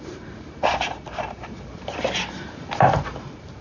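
Tarot cards being handled on a cloth-covered table: two soft sliding rustles, then one sharp tap about three seconds in.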